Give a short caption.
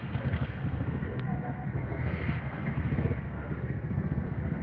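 Vehicle engines running steadily, with men's voices shouting over them.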